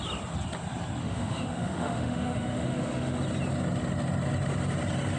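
Paramotor's engine and propeller running steadily as the powered paraglider flies in low, growing gradually louder as it approaches.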